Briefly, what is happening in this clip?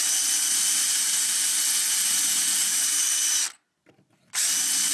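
Power drill with a masonry bit boring into stone: a short blip.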